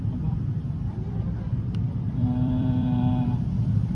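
Steady low engine rumble of a running motor vehicle. About two and a half seconds in, a single held tone lasts just over a second, and a sharp click comes shortly before it.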